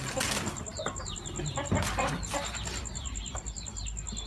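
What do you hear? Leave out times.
Two gamecocks sparring.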